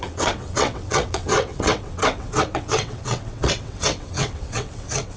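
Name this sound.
scissors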